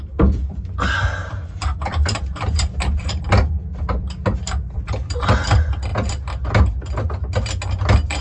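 Rapid, irregular metallic clicking and rattling as a long, rusty threaded bowsprit through-bolt is unthreaded and worked down out of its hole, with a few sharper knocks among the clicks.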